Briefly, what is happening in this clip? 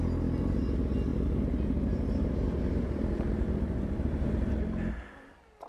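Sport motorcycle engine running as the bike is ridden at low speed over a sandy dirt track, its note shifting with the throttle.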